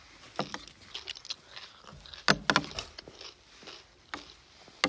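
Metal fork and spoon clicking and scraping against a plastic food tray while someone chews crunchy salad, in a string of separate sharp clicks, loudest about two and a half seconds in.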